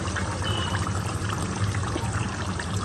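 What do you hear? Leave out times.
Chicken drumsticks in masala gravy simmering in a non-stick pan: a steady soft bubbling and crackle.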